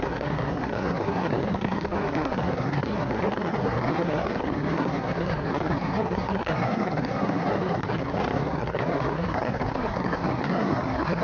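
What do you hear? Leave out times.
Motorcycle riding at road speed, its engine running under a steady rush of wind over the microphone.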